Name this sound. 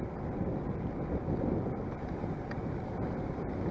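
wind noise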